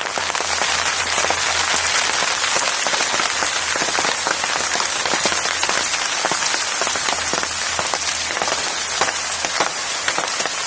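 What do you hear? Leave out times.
Steady rain falling.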